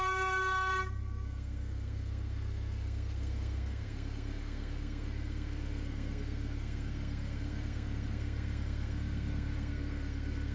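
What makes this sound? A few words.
boat engine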